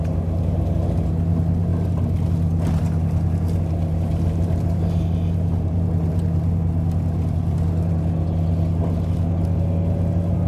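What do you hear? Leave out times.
A vehicle's engine running steadily under low road rumble, heard from on board while driving.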